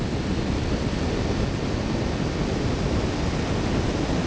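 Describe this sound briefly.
Steady rush of wind and propeller noise picked up by the onboard camera of a radio-controlled model aircraft in flight, with a faint high motor whine.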